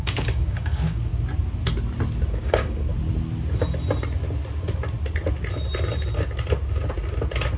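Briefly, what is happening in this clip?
Small screwdriver and fingers handling the aluminium case of a Maruti Suzuki SX4 engine control module while its screws are taken out, making scattered light metallic clicks and taps. A steady low hum runs underneath.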